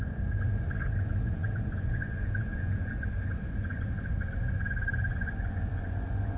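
Underwater sound picked up through a submerged camera: a steady low rumble with a thin high whine that flutters now and then.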